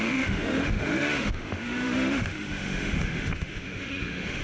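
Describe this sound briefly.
Motocross bike engine heard from onboard, revving up and down again and again as the rider accelerates and shifts, with other bikes close by. Wind buffeting and sharp knocks from the track break in throughout.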